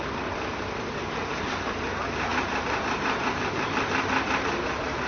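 Steady drone of a car ferry under way, heard in its passenger lounge, with indistinct chatter of passengers mixed in.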